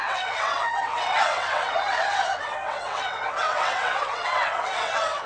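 A large flock of Black Australorp chickens clucking and calling over one another in a crowded shed, the calls dipping a little in loudness near the end.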